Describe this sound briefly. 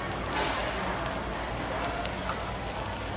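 Pork belly, sliced meat and shrimp sizzling on a tabletop restaurant grill plate: a steady hiss with a few pops of fat here and there.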